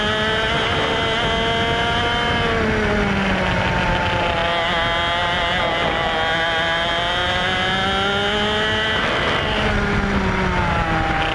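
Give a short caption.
IAME X30 125cc single-cylinder two-stroke kart engine at racing speed.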